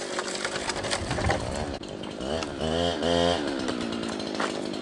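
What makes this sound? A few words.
chainsaw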